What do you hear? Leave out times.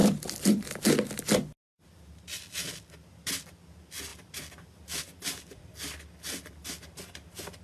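Hands squeezing and pulling apart fluffy white slime, giving a dense run of crackling, popping and sticky tearing sounds.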